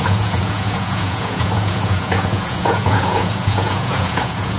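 Sliced onions and garlic sizzling in hot oil in a wok, stirred with a spatula that scrapes the pan now and then.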